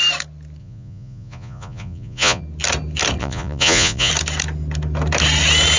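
A power tool spins a socket on an extension to loosen the apron chain's tensioner nut and release tension on the chain. It runs with a whining motor at the very start and again for about a second near the end, with scattered metal clicks of the socket and extension in between.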